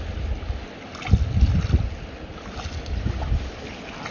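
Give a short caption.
Wind buffeting the microphone in irregular low gusts, over the rush of water around a small paddled wooden boat on a fast ebb-tide river.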